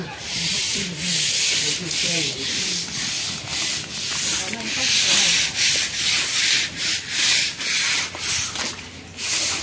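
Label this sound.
footsteps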